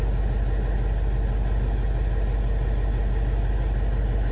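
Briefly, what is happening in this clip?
A large engine running steadily, a deep, even rumble with no change in pace.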